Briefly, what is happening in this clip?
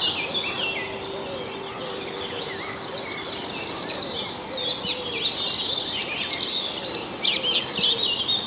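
Dawn chorus of many songbirds in a forest, singing at once: a dense, continuous tangle of chirps, whistles and trills that swells and eases.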